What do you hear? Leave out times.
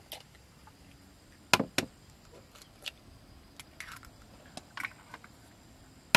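Chopped tomatoes and green peppers sizzling steadily in a wide pan, stirred with a wooden spatula.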